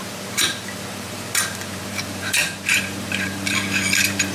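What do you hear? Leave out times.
Small metal AR-15 parts clicking and tapping as they are handled while the gas tube is worked free.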